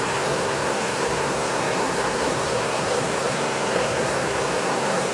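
Steady, even background hiss with a faint hum underneath. No distinct sound comes from the work itself.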